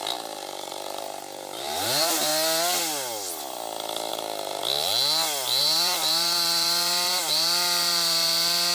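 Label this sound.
chainsaw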